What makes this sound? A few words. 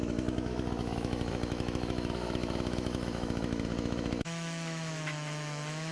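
chainsaw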